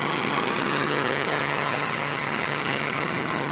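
Truck engine idling, a steady low hum with even pitch, under a hiss of roadside traffic noise.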